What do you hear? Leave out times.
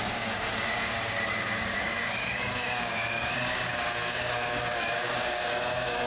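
3W16-10 eight-rotor agricultural spraying drone in flight: a steady, loud propeller buzz whose pitch wavers slightly as the rotors change speed to hold and steer it.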